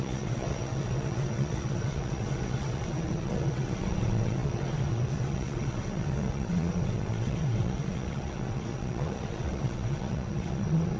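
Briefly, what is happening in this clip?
Ride noise inside a KONE 3000 MonoSpace machine-room-less elevator car descending between floors: a steady low rumble with a faint high steady whine above it.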